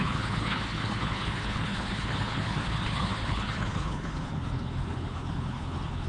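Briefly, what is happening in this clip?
Komatsu D85E-SS bulldozer's diesel engine running steadily.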